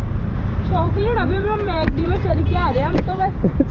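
A person talking, over a steady low background rumble.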